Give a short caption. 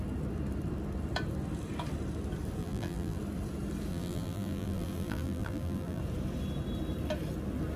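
Meat sizzling on a tabletop griddle, a steady frying hiss over a low steady hum, with a few light clicks of tongs and utensils.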